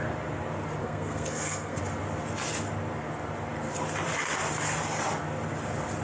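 Handling noises: a few short rustles and light clicks, the loudest cluster about halfway through, over a steady low hum.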